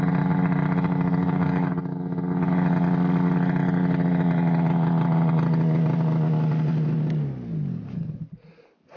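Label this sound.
snowmobile engine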